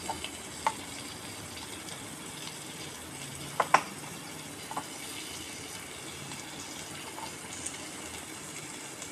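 Light clicks and taps of a tiny serving utensil against miniature clay pots, over a faint steady hiss; the loudest is a close pair of taps about three and a half seconds in.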